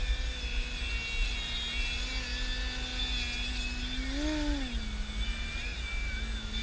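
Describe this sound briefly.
Electric motor and propeller of an E-flite Extra 300 1.3m 3D RC plane: a steady buzzing hum that swells up in pitch and falls back several times as the throttle is worked while it hangs nose-up in a hover.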